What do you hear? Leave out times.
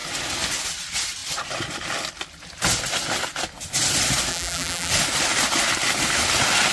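Aluminium foil crinkling and rustling as it is folded and crimped around food into a packet.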